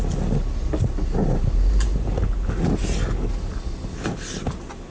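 Fillet knife slicing king mackerel fillet into chunks on a plastic cutting board, with a few soft knocks and handling sounds and a sharp click about two seconds in. Under it runs a low rumble on the microphone that fades near the end.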